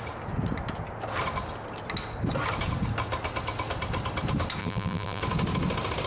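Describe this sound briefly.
1986 Honda CT110 Trail's small single-cylinder four-stroke engine being kick-started cold.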